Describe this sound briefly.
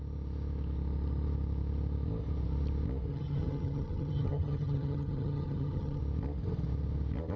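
Yamaha XJ6 inline-four motorcycle engine with an open, baffle-less exhaust, heard while riding.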